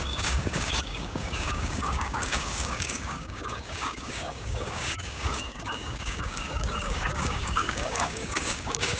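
A dog whimpering in thin, short whines, one held longer near the middle, over footsteps and rustling on a grassy path.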